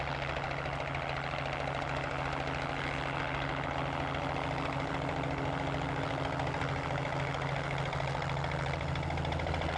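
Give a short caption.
Robinson R44 helicopter hovering low: the beat of its two-blade main rotor over the steady drone of its six-cylinder piston engine.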